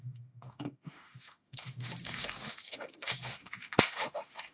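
Foil trading-card pack wrapper being torn open and crinkled by hand, with a sharp click about four seconds in.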